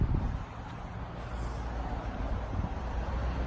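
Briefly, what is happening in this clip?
Three sharp clunks in quick succession.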